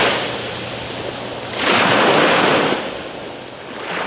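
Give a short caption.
Small waves washing onto a sandy shore.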